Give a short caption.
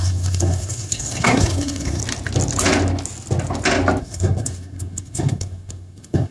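Egg curry in a yogurt gravy sizzling and bubbling in a non-stick kadai, with a wooden spatula knocking and scraping against the pan a few times.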